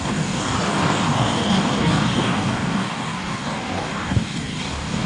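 An aircraft crashing into a field and breaking up: a steady, noisy roar of the impact and the wreckage ploughing through the ground, with a faint high whine about two seconds in.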